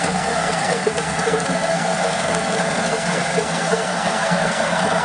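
Electric chestnut-peeling machine running: a steady motor hum with chestnuts knocking and tumbling in its abrasive drum as their skins are stripped off.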